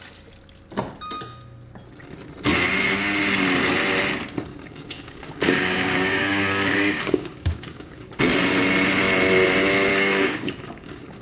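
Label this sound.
immersion blender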